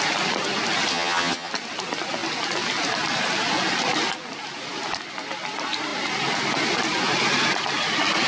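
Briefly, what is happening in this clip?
Rain falling on forest leaves.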